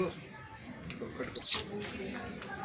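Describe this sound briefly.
A cricket trilling steadily, a rapid pulsing chirp.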